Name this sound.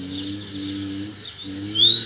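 seedeater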